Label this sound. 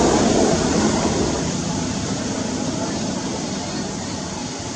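background noise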